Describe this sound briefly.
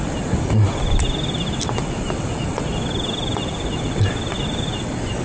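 Night insect chorus.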